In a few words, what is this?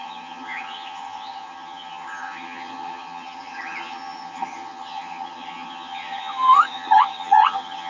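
turkey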